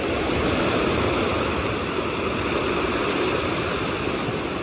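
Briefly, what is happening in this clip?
Small waves washing up on a dark pebble beach.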